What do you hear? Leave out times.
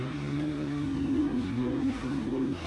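GasGas 450 motocross bike's built race engine, a single-cylinder four-stroke, being ridden hard: the engine note climbs and drops over and over as the rider accelerates, shifts and rolls off.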